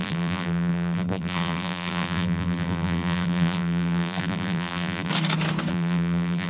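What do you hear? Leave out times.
RC car drive shafts and their plastic parts packaging being handled: scattered crinkles, clicks and light scrapes over a steady low hum.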